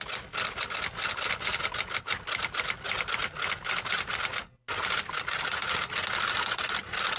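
Typewriter typing: a fast, uneven run of key strikes, with a short pause about four and a half seconds in.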